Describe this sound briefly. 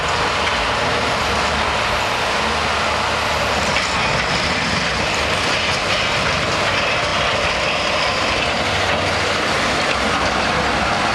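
Heavy diesel snow-removal machinery working a street: a wheel loader and a skid-steer loader running steadily at close range.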